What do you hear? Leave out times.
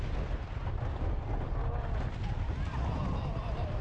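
Wooden roller coaster train running fast on its track: a loud, steady rush of wind on the microphone and track rumble.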